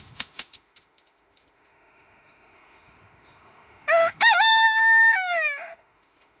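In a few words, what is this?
rooster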